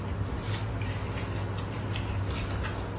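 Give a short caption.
Young macaques eating apple slices: irregular crisp crunches and small clicks as they bite into the apple and pick pieces off their plates, over a steady low hum.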